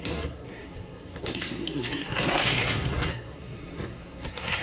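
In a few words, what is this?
plastic packaging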